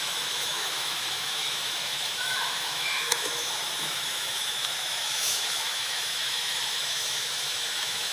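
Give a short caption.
Steady outdoor background hiss with a faint, constant high-pitched drone, broken by a few faint ticks.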